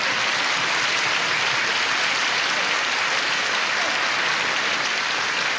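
Large audience applauding steadily. The applause dies away quickly near the end.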